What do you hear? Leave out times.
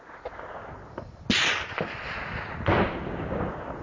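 Gunfire in a firefight: scattered shots and short bursts at irregular intervals, with about six louder blasts, each trailing a long echo.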